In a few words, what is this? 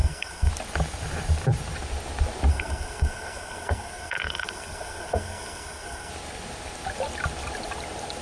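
underwater sound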